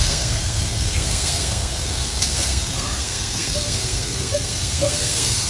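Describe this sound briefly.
High-pressure pesticide spray wand hissing as it throws a fine mist into the tree foliage, fed through a hose by an electric-motor sprayer pump. The hiss swells and eases a few times as the nozzle moves, over a steady low hum.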